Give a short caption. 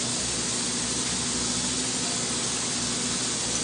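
Belt sander running steadily, its motor humming under a constant hiss.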